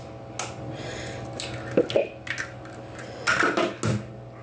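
Eggs being cracked on the edge of a mixing bowl and dropped into oil: several sharp cracks and taps of shell against the bowl, spread out over a few seconds.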